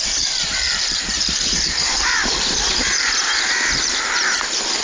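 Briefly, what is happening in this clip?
Crows cawing again and again.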